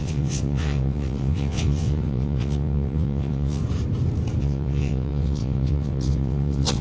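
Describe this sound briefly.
Fabric scissors snipping through layered bag fabric in short, irregular cuts, over a steady low hum.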